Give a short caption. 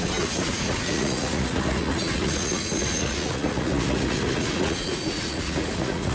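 Freight train tank cars rolling past at close range, their steel wheels clattering steadily over the rail joints, with brief faint high-pitched wheel squeals now and then.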